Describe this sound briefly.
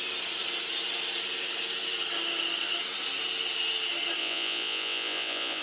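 Corded circular saw running along a guide rail, its blade cutting lengthwise through a thick wooden slab with a steady whine. The cut breaks off briefly late on, resumes.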